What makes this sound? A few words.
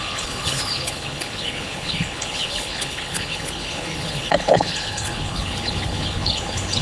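frying onions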